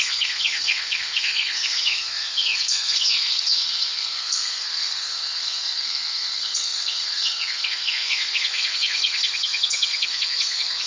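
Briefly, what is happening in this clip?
Steady high-pitched insect drone with birds calling over it: several rapid trills of short falling notes and scattered chirps.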